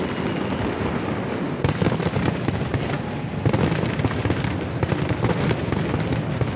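Aerial fireworks display: a dense, continuous barrage of bangs and rapid crackling from many shells bursting at once, growing heavier about two seconds in.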